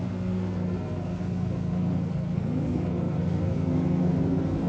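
Outboard boat motor running steadily, a constant low drone.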